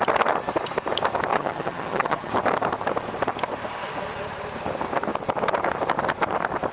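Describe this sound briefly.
Polaris Slingshot three-wheeler driving at low speed, its engine and road noise mixed with wind buffeting the microphone in the open cockpit.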